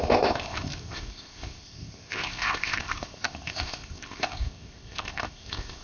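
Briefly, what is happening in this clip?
Hands splashing and groping in shallow tide-pool water to pick up clams, with small clicks as the shells are handled.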